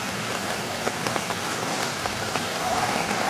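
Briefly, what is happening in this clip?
Steady hiss of rain and running stormwater, with many scattered sharp ticks of drops.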